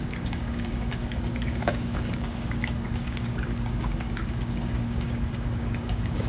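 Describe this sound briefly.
A large dog chewing and crunching scattered pieces of dry food picked up off paving stones: irregular small crunches and clicks, over a steady low hum.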